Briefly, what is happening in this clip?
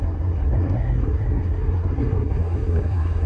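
Wind buffeting a bike-mounted action camera's microphone while riding, a loud steady low rumble mixed with tyre noise on smooth pavement.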